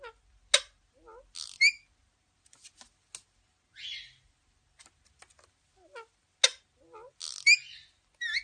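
Indian ringneck parakeets calling in short scattered bursts: sharp high chirps and squawks with quick falling whistles, mixed with clicks and short wavering lower notes.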